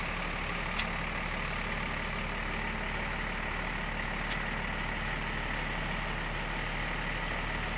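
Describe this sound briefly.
1991 Dodge Cummins inline-six turbodiesel in a 1941 International truck idling steadily, with a few light clicks.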